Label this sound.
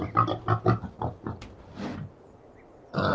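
boar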